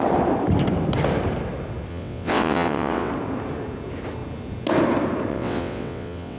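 Baseball pitches popping into catchers' mitts, a series of sharp cracks each ringing out in a long echo off the gymnasium walls. The two loudest come about two and a half and four and a half seconds in, with fainter pops between and near the end.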